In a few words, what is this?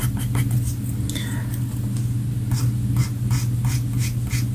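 pencil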